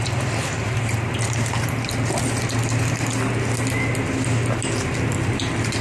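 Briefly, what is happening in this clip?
Soft, scattered small clicks and squishes of gummy candies being handled and chewed, over a steady low hum.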